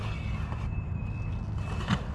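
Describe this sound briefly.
Inline skate wheels rolling on concrete.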